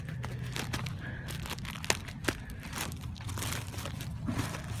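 Clear plastic wrapping around a new fuel filter crinkling and tearing as it is pulled open by hand, in a string of irregular sharp crackles.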